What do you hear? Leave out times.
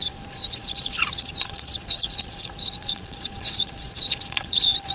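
Pencil and pen tips scratching across paper in quick, irregular strokes while drawing. A faint steady tone sits underneath.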